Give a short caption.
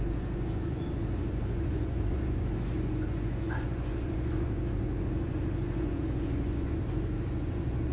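Ship's engine running with a steady low drone and an even hum.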